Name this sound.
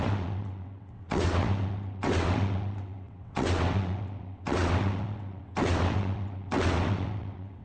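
rifle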